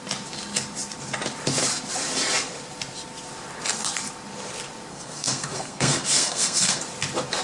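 Strips of tape being torn by hand and pressed down onto a ridged plastic sheet on a wooden desk. There are two rasping stretches of tearing and rubbing, and a few sharp clicks and taps in between.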